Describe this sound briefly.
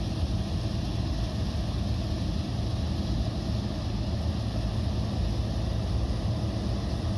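Gleaner combine harvesting soybeans: a steady drone of its diesel engine and threshing machinery.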